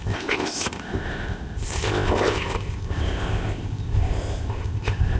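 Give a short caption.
A hooked fish splashing and thrashing at the surface as it is played close to the bank, in irregular bursts of water noise.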